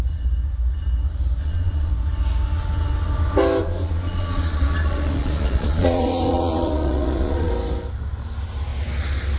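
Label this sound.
locomotive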